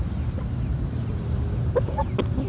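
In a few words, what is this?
chicken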